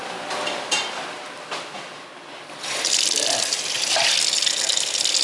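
Kitchen tap turned on about two and a half seconds in, then running with a steady rush of water. Before it, a few knocks of a knife on a wooden chopping board.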